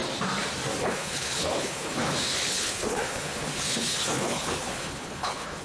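A knife working yard-long beans on a cutting board: about seven irregular knocks and scrapes, with patches of hiss.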